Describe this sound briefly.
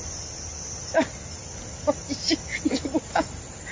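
Steady high-pitched drone of summer insects.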